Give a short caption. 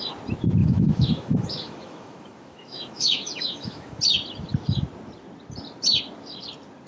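Small birds chirping in many short, high calls, with a few low thumps in between.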